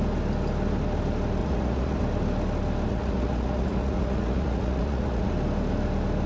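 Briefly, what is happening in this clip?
A Gillig BRT transit bus's Cummins L9 inline-six diesel idling, heard from inside the cabin: a steady low hum with a constant drone, unchanging while the bus stands still.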